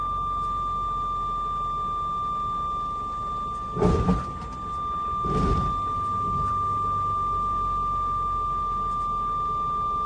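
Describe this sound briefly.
A steady high-pitched tone over a low rumble heard inside a vehicle cab.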